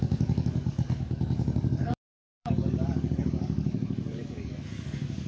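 An engine running at idle nearby, a steady rapid pulsing low note. The sound cuts out completely for about half a second midway, then carries on and eases off slightly toward the end.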